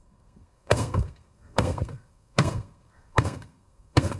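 A wooden-handled club hammer striking the top of a hand-made jet ski storage pod prototype: five heavy blows, about one every 0.8 s, each with a short dull ring. It is an impact strength test, and the pod holds up.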